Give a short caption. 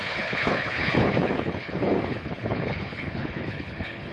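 Scrap metal clanking and crashing repeatedly as a Sennebogen material handler's grab digs into and lifts a load from a barge hold, over the steady running noise of the machinery.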